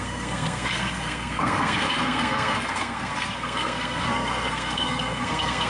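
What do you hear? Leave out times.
Sany SY225 hydraulic excavator's diesel engine running steadily under load as it digs and swings.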